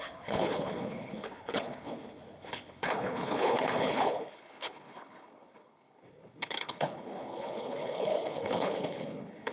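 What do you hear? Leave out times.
Skateboard on concrete: urethane wheels rolling and scraping along ledges and pads, cut through by sharp clacks of tail pops and landings. The sound comes in several separate runs with short quiet gaps between them.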